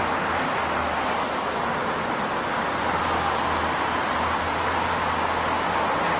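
Skateboard wheels rolling over a concrete sidewalk: a steady rolling noise with a low rumble underneath.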